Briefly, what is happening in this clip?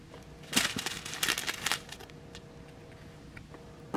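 Small clear plastic bags of diamond painting drills crinkling and rustling as they are handled, in short bursts with a pause in between.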